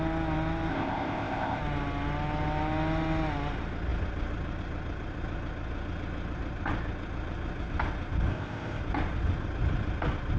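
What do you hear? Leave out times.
Chainsaw running steadily under load, its pitch wavering slightly.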